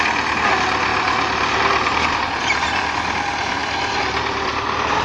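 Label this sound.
tractor engine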